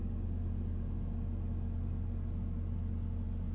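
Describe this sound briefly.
New Holland C238 skid steer's diesel engine running steadily, heard from inside the cab.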